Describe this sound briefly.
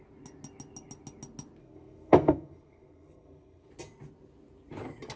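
Wire holding a lead jig head clinking against a glass jar of plastic coating powder.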